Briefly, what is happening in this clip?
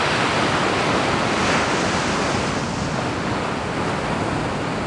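Small sea waves breaking and washing up a sandy beach.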